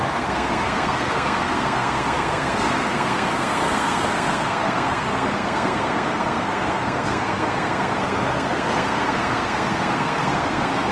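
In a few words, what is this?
fire engine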